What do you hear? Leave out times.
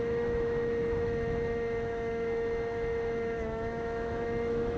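Multiplex EasyStar RC plane's electric motor and pusher propeller running at a steady pitch, heard from a camera on board, with wind rushing over the microphone.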